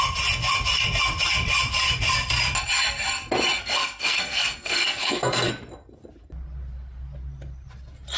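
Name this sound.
hacksaw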